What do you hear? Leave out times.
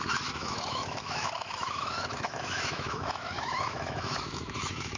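Two toy RC cars, a double-sided stunt car and an off-road truck, running: small electric motors and plastic gearboxes whirring while the tyres scrape over gritty dirt, with scattered knocks and clatter as they tumble and bump.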